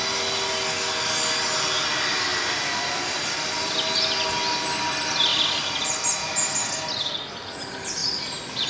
Contención Island Day 72 outer east - Walking to the sounds of Contención Island Day 72 Wednesday March 17th
The Drive High Street Moorfield Little Moor Jesmond Dene Road Osborne Road Mitchell Avenue North Jesmond Avenue Newbrough Crescent Osborne Road Reid Park Road
By a 12th century chapel
a place of pilgrimage
in St Mary’s name
A dell below me is overgrown
untended
and a riot of birds
Against the bright sunlight
I see mainly shapes
flying in and out
Two bursts of a woodpecker’s drum
counterpoint
to the bin wagon’s slow thumping approach
England, United Kingdom, 17 March